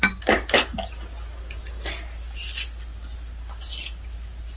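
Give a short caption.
Coloured pencil being sharpened in a manual pencil sharpener: irregular short scraping strokes and sharp clicks.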